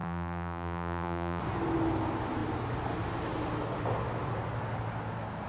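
A distant engine running over steady outdoor background noise, loudest about one and a half seconds in.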